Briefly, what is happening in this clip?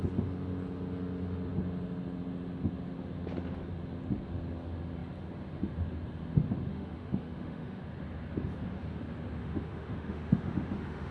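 Fireworks going off in scattered sharp pops.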